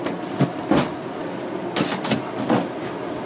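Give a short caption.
Pillows and sofa cushions being tossed and set down on a fabric couch: irregular soft thumps with fabric rustling.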